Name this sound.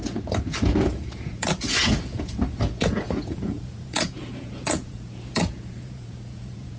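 slime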